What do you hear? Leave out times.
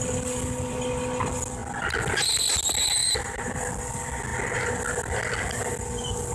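115 hp Evinrude two-stroke outboard motor running steadily with the boat under way, with rushing wind and water.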